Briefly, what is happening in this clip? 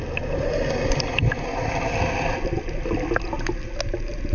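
Underwater ambience picked up by a submerged camera: a muffled rushing and gurgling of water and bubbles.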